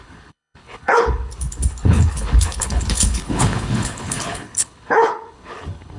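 Two loud single barks from a black Labrador, one about a second in and one about five seconds in. Between them comes a stretch of thumping and clattering.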